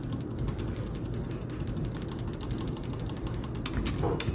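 Computer keyboard keys clicking in quick succession, short light taps repeated many times: a shortcut such as Ctrl+D pressed over and over to duplicate shapes.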